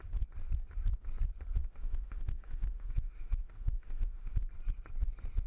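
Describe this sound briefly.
Running footsteps jolting a body-worn action camera: a quick, even rhythm of low thumps that goes on without a break.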